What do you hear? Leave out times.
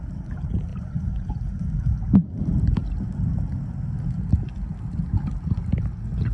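Muffled underwater noise picked up by a submerged phone: a steady low rumble with scattered clicks and knocks.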